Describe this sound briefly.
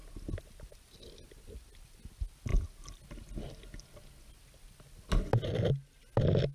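Underwater handling noise from a camera held by a snorkeler in a stream.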